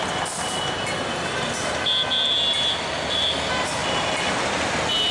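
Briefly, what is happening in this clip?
Diesel-hauled passenger train rolling slowly around a sharp curve with a steady rumble, its wheels squealing high-pitched several times.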